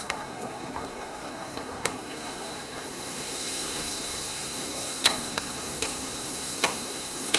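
Puris deep-frying in hot oil in an aluminium kadhai: a steady sizzle whose hiss grows louder about three and a half seconds in as the puri puffs up, with a few sharp clicks of a slotted metal spoon against the pan.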